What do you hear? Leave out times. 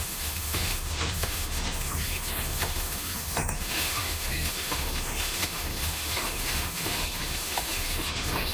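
Road bike's 9-speed chain running fast over the rear cassette and derailleur pulleys, a continuous rattling, grinding whir full of small clicks: the grinding drivetrain noise that the owner puts down to a stretched chain.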